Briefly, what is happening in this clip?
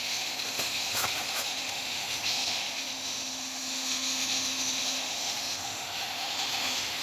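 Leafy greens sizzling steadily as they fry in a wok, over a steady low hum.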